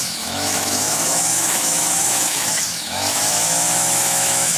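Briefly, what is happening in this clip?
Husqvarna 324L string trimmer's small Honda-built four-stroke engine running at high revs while the nylon line cuts grass, with a strong high hiss over the engine note.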